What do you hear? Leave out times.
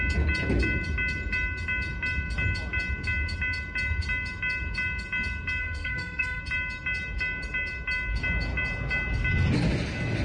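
Freight train tank cars rolling slowly past with a low rumble and four loud clanks from wheels and couplers. A grade-crossing bell rings over it in a steady, even rhythm.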